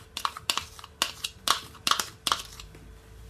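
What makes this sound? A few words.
wooden spoon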